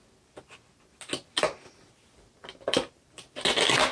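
Single-edge razor blade cutting the tape seal on a cardboard box: a series of short, sharp scraping strokes, with the loudest cluster near the end.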